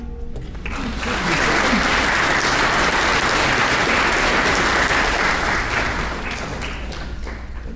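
Audience applause: it builds about half a second in, holds full for a few seconds, then thins out near the end. It follows the last ring of the saxophone quartet's closing chord, which dies away right at the start.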